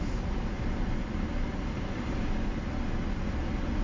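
Steady low rumble of a Chevrolet Silverado pickup driving along a gravel road, heard from inside the cab: engine and tyre noise with no sudden events.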